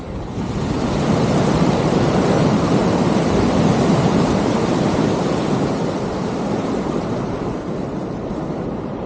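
Steady rush of wind and water while riding an electric hydrofoil board, building over the first second or so as the board picks up speed, then holding steady. No motor whine stands out.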